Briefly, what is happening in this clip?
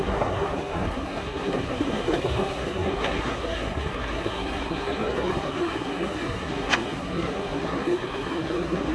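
Excavator's diesel engine and hydraulics running steadily while digging and loading, with a faint whine rising in and out and a few sharp clicks or clanks.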